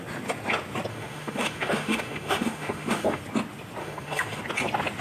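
People chewing food with their mouths, making soft, irregular wet smacks and clicks.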